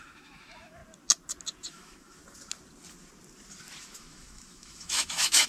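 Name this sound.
hand saw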